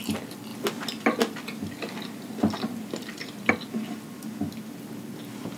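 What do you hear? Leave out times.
Close-miked wet chewing and mouth clicks from someone eating with lips closed, with soft squelches of a sausage being dipped in cheese sauce.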